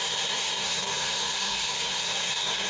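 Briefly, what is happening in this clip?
Hose-fed brazing torch flame burning steadily with a loud, even hiss while a copper pipe coupling is brazed.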